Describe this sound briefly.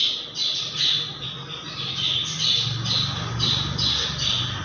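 Thinly cut, water-soaked radish deep-frying in hot oil.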